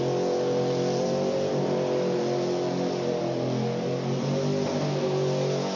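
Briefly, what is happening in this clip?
A 1978 Chevy K10 pickup's engine is held at high revs during a burnout, the rear tyres spinning on the pavement. The engine's pitch stays fairly steady, wavering slightly, over a haze of tyre noise.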